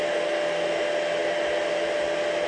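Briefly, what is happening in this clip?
Makera Carvera desktop CNC machine running with a steady whir and a constant hum.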